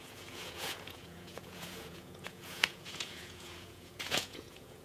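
Soft rustling of a cloth dust bag as a leather handbag is slid out of it, with a sharp click about three seconds in and a brief louder rustle near the end.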